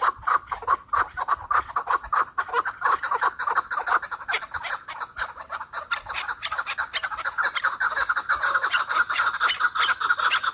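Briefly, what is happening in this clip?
Partridge calling in a long, rapid run of repeated clucking notes.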